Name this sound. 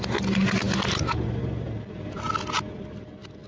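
car tyre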